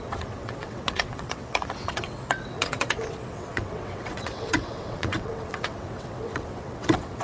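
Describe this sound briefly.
Steller's jay picking through a steel bowl of peanuts in the shell, its beak knocking and shuffling the shells against each other and the bowl in an irregular run of sharp clicks and rattles.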